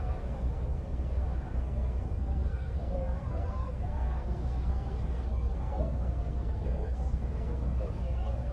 120617 Central Park ambience, kids, voices, running, yelling NYC
Urban park ambience, kids, traffic, Central Park, NYC (2012). Sony M10.
city, kids